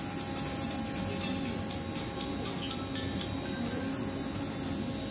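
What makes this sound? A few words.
electrical hum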